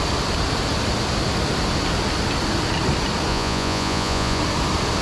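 Steady, deafening rush of a waterfall close by, an even wall of water noise.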